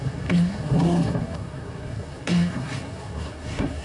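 A cooking utensil stirring butter chicken gravy in a pan: a few short scrapes and knocks against the pan, irregularly spaced about a second apart.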